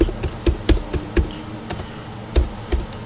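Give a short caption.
Computer keyboard typing: a quick, irregular run of key clicks.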